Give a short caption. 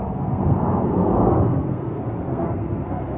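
Jet airliner engine noise from a plane passing overhead after takeoff.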